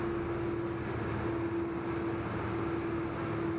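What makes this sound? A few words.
truck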